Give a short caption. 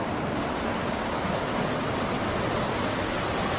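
Fast mountain river rushing over rocky rapids.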